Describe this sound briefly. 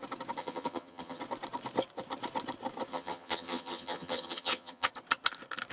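A FRAM oil filter's steel can being turned by hand in an oil filter cutter.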